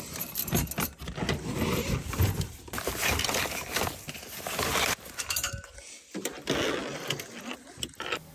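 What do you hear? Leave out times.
A bunch of keys jangling and clinking at the lock of a plastic rooftop cargo box as it is unlocked, among irregular knocks, clunks and rustles of the box and a backpack being handled.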